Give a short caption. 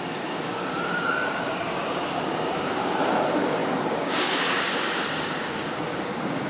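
São Paulo Metro train pulling out of an underground station and speeding past.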